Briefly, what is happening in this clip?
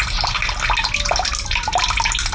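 Water splashing steadily down a small rocky cascade, a continuous bright spattering rush.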